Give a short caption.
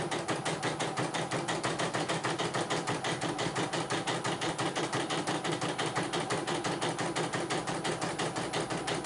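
Portable computerised embroidery machine stitching: a fast, steady rattle of needle strokes.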